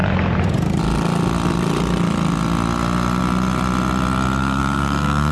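Dirt bike engine running loud, then revved and held at a steady high pitch from about a second in, as the small dirt bike's rear wheel spins and throws up dirt.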